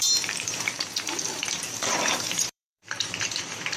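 Hot oil sizzling and crackling in a frying pan as fried semolina cutlets are lifted out with a metal strainer, with a short metallic clink just after the start. The sound drops out completely for a moment shortly before the end.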